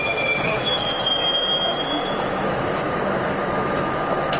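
R-32 subway train running along a station track: a steady rumble of the wheels on the rails, with a thin high-pitched squeal over the first two seconds, then a steadier, lower whine.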